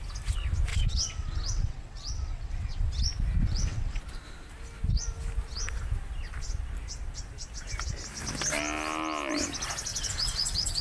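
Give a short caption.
Outdoor nature ambience: a small animal chirps over and over in short high notes.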